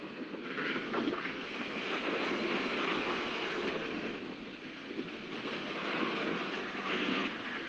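Debris flow of mud and rocks surging down a road: a loud, continuous rushing noise with scattered sharp knocks of rocks striking.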